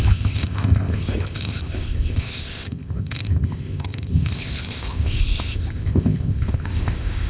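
Wind rumbling on the microphone of a small boat at sea, with uneven surges of hissing water noise.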